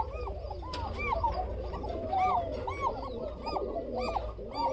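Bashiraj koka pigeons calling: a quick run of short rise-and-fall notes, several a second, the breed's unusual call.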